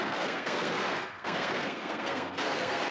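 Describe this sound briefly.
A large Lincoln sedan rolling over on pavement.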